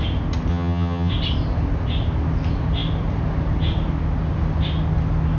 In the woods, Birds singing, Sound of the waves, Traffic Sound
Zoom H2n MS+XY